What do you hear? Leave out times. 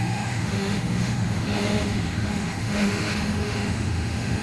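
Align T-Rex 150 micro electric RC helicopter in flight, a whine from its motors and rotors that rises and falls in pitch as it manoeuvres. Wind gusts on the microphone.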